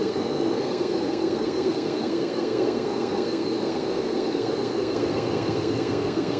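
Steady machinery hum and whir with a thin, high steady whine running over it.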